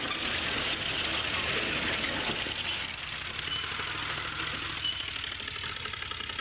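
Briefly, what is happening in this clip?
Homemade three-cylinder compressed-air engine running under load as it drives a lawnmower-based vehicle: a rapid, steady run of exhaust pulses with a tractor-like engine noise.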